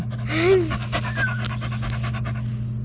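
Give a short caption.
Dog panting close by.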